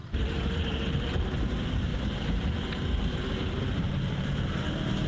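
Engine and road noise heard from inside the cab of a Toyota LandCruiser 4WD on the move: a steady, loud drone that cuts in suddenly just after the start.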